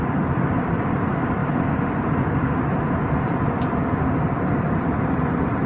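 Aircraft cabin noise in flight: a steady, even roar of engines and rushing air heard from inside the cabin.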